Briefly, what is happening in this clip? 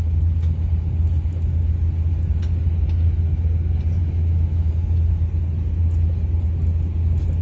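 Steady low rumble of a passenger train running at speed, heard inside the carriage, with faint scattered clicks.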